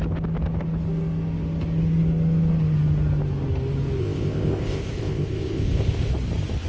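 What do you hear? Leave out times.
A 250 hp outboard motor driving a center-console boat at speed, a steady loud drone under wind and water rush.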